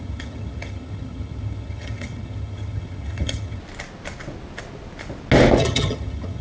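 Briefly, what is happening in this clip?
Rubik's cube layers being turned by hand, a faint irregular clicking.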